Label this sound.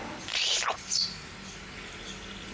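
slurping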